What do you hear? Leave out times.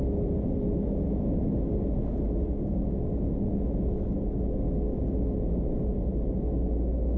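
Airbus A320neo's Pratt & Whitney PW1100G geared turbofan engines running at low power, heard inside the cabin.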